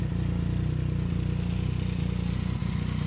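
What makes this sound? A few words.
motorcycle engine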